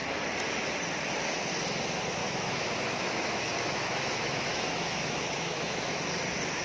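Steady rush of a wide river flowing fast past a barrage's concrete piers, an even unbroken noise.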